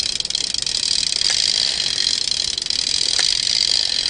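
1946 Bolex H16 16mm cine camera's spring-wound clockwork motor running the film mechanism: a steady high whirr with fast, fine ticking.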